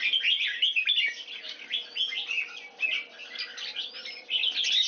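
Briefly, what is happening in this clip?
Several caged red-whiskered bulbuls singing at once, their short, bright phrases overlapping with barely a pause, over a faint steady hum.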